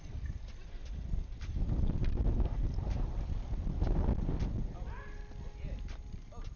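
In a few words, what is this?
wind noise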